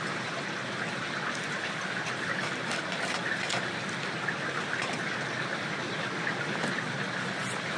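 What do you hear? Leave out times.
Steady rush of running rainwater in wet woodland.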